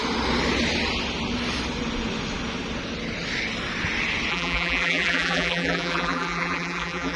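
Trucks passing close by on a road, a continuous rush of engine and tyre noise that swells and ebbs as each goes past.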